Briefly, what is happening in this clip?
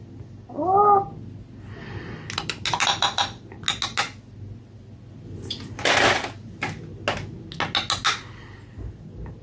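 Black-capped lory making rapid trains of sharp clicking chatter several times.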